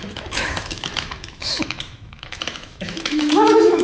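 Tipp-Kick tabletop football game in play: a quick, irregular run of small plastic clicks and taps as the kicker figures are pressed and the little ball is struck and knocked about the tabletop. A voice joins in near the end.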